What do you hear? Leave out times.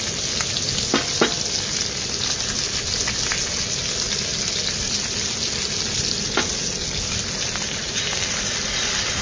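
Salmon belly sizzling steadily as it fries in oil on a black griddle pan.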